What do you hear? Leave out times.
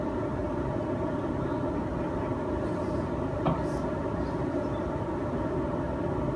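Steady machine-like rumble and hum that holds level throughout.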